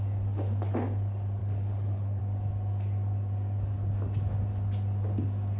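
Grapplers' bodies and limbs bumping and shifting on rubber floor mats: a thump about half a second in and a few softer knocks later, over a steady low hum.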